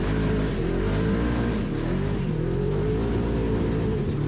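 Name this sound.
UTV engine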